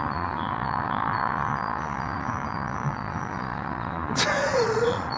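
Outdoor ambience with small birds chirping, short high notes repeated every half second or so. About four and a half seconds in there is a sharp knock, then a brief low hum.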